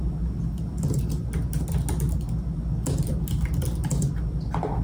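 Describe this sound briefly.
Typing on a computer keyboard: quick runs of keystroke clicks in irregular bursts with short pauses, over a steady low hum.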